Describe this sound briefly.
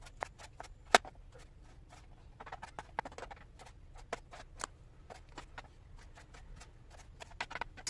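Kitchen knife striking a plastic chopping board as vegetables are cut, in bursts of quick sharp taps with short pauses between them.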